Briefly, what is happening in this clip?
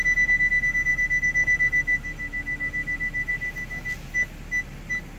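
Audi A6 parking-sensor warning beeper.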